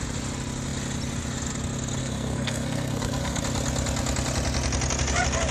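Engine of a small garden tractor, fitted with a front snow blade, running steadily while it pushes snow.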